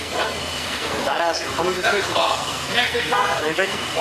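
Voices of people talking nearby, no clear words, over a low steady background hum.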